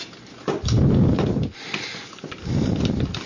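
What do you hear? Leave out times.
Plastic parts of a Transformers Weaponizer Bumblebee figure clicking and snapping as its car doors are folded in and tabbed shut by hand.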